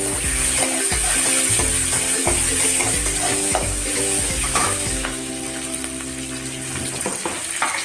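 Green chillies, curry leaves and panch phoron sizzling in hot mustard oil in an aluminium kadai, stirred with a steel spatula that scrapes and clicks against the pan.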